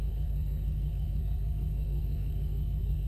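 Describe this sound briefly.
Vehicle engine idling steadily, a deep even rumble.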